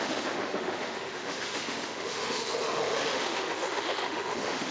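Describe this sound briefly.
Freight train cars rolling past on the rails, their wheels clacking over the rail joints.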